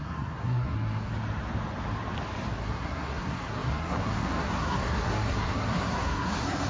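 Street traffic: cars driving past on the road in a steady rumble of engines and tyres, growing a little louder in the second half.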